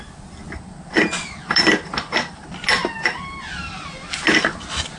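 Steel T-bolts clicking and scraping against the Bridgeport mill's ram adapter and a wooden holding template as they are handled into position: a dozen or so light, separate clicks, a few with a brief metallic ring.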